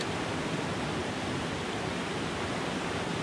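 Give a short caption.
Rushing water of a waterfall and rapids tumbling over rocks, a steady, even roar.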